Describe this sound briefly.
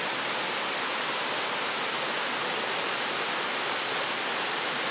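Water pouring over low tiered limestone cascades into shallow pools of a waterfall: a steady, even rushing. A thin steady high-pitched whine sits above it.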